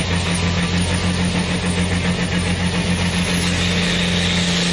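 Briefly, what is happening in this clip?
Modified Ford farm tractor's diesel engine running flat out under load as it pulls a weight-transfer sled.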